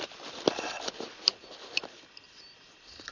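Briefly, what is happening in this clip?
Rustling and crackling close to the microphone.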